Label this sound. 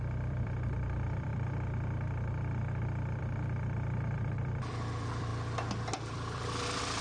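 car engine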